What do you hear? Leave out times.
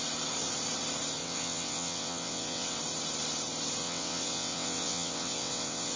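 Parkside PPSK40A1 plasma cutter cutting 10 mm steel plate: a steady high hiss of the arc and its compressed air.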